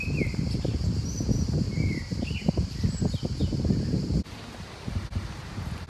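Birds chirping in short calls over a steady high hiss, with a loud, choppy low rumble on the microphone that cuts off abruptly about four and a half seconds in.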